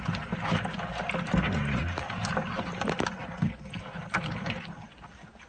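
Hermit crabs' shells clicking, rattling and scraping against one another and the plastic bucket, with sharp clicks every second or so, fading near the end. A low steady hum runs underneath.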